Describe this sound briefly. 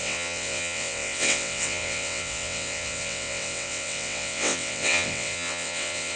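Potatoes and masala frying in a pressure cooker pot on a gas stove, giving a faint steady sizzle.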